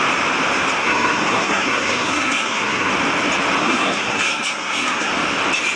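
Freight train of high-sided open wagons rolling past, a steady rumble and hiss of steel wheels on the rails, with a few short sharp clicks about two-thirds of the way through.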